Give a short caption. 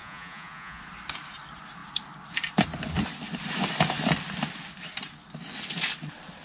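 Light metal clicks.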